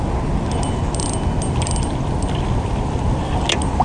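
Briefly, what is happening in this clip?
Steady low wind rumble and water lapping, with a spinning reel's handle and gears clicking and whirring at times as a hooked trout is reeled in.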